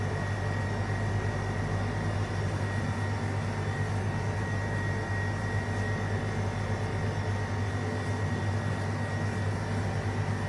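Steady mechanical hum from running machinery: a strong low drone with a thin high whine above it, unchanging throughout.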